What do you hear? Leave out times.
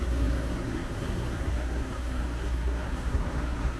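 Loram RG-401 rail grinder train running alongside a moving car, first as a low steady hum.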